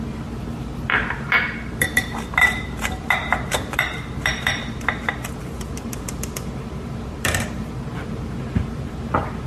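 A spatula tapping and scraping inside a stainless-steel mesh sieve as flour is sifted through it: a quick run of sharp, ringing metallic taps for about five seconds, then one louder clatter and a single light knock.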